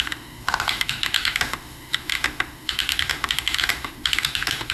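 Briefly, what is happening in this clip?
Continuous fast typing on a Vortex Pok3r 60% mechanical keyboard with lubed Holy Panda tactile switches, a stainless steel plate and PBT keycaps, with a few short pauses between bursts. A faint low electrical buzz runs underneath, which the owner puts down to a fault in his Blue Yeti microphone.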